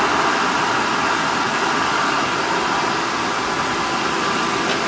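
Hayward variable-speed pool pump running at high speed while it primes: a steady motor hum with a constant whine over the rush of air and water churning through the strainer pot as it pulls water into the lines.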